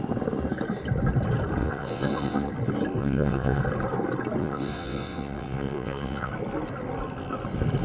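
A scuba diver's regulator breathing underwater: a short hiss of inhaling through the regulator about 2 seconds in and again about 5 seconds in, with bubbly gurgling of exhaled air between the breaths.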